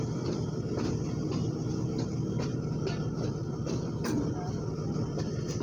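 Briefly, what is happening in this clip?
ZCU20 diesel-electric locomotive running under power as the train pulls out of the station: a steady low engine drone with irregular clicks and knocks of the wheels over rail joints.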